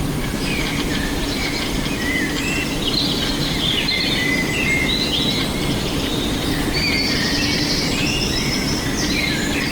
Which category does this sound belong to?
Soundscapes > Nature